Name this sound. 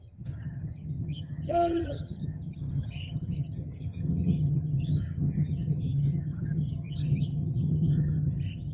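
birds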